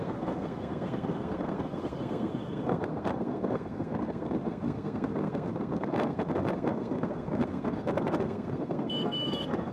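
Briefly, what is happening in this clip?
Wind rushing and buffeting over the microphone of a camera on a moving motorbike, mixed with road and vehicle noise.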